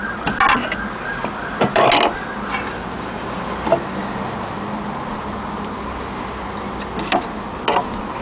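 Clicks and knocks from handling a portable wind-up gramophone's tone arm and sound box on a spinning 78 rpm record. The loudest knocks come about half a second in and around two seconds in, with smaller clicks later. A faint wavering tone fades out about two and a half seconds in.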